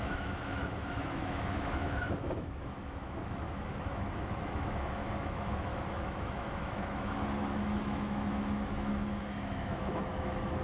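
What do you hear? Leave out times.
Running noise heard inside a JR East E231 series suburban train car (equipment-renewed, Hitachi IGBT-VVVF inverter) cruising between stations.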